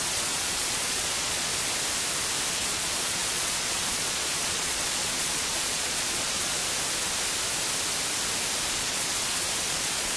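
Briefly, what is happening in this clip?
Loud, steady static hiss like white noise, unchanging throughout, with no other sound heard through it.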